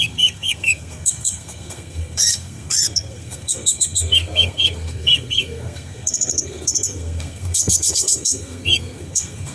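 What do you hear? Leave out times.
Male kolibri ninja sunbird singing: bursts of very high, rapid chirps and trills, one after another, with short pauses between phrases.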